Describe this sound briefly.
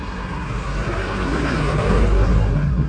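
A motor vehicle passes close by.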